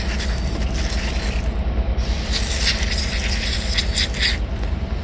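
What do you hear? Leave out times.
Hand scraping and rubbing on the metal sealing face of a Volvo B5 engine's coolant pipe port, cleaning it flat and smooth of old gasket residue and dark spots. It comes in irregular strokes in two spells.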